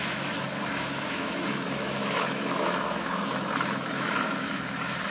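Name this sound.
aircraft engine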